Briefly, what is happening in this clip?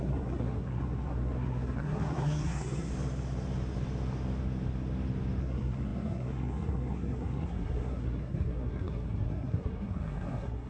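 Motorcycle engine running steadily while being ridden.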